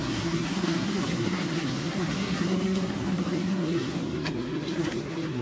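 A boat's engine droning steadily across the water, a low, even hum with two held tones, over light wind noise.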